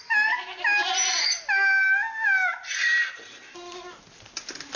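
Goats bleating: a quick run of loud, high calls one after another, some dropping in pitch at the end. The calls stop a little past halfway, leaving faint rustling and clicks.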